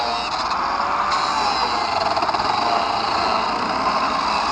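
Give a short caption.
Angle grinder cutting through a steel mounting bracket on a motorcycle frame. It runs loud and steady, with a whine that wavers in pitch as the disc bites into the metal.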